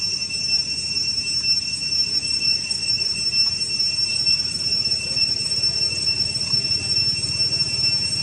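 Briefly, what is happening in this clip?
A steady, high-pitched insect drone, one unbroken whine with a fainter overtone above it, over a low rumbling background.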